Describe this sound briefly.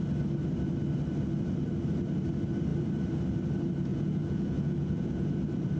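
Inside the cabin of a Boeing 737-800 taxiing: the steady drone of its CFM56 jet engines at taxi power, with a thin steady whine over it.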